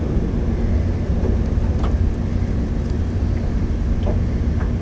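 An engine running steadily at low speed, a constant low hum with a noisy rush over it, and a few faint clicks.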